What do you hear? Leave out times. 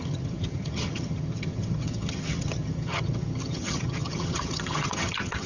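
Two Norfolk Terriers play-wrestling.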